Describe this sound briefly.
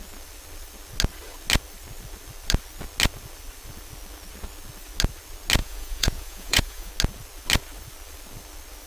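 Computer mouse button clicking.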